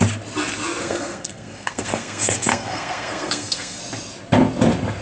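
Kitchen containers being handled: a plastic tub and steel bowls moved and set down on the counter, making scattered short knocks and clicks, with one louder knock near the end.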